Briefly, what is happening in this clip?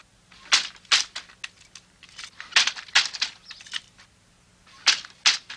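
Manual hand loom weaving hemp cloth.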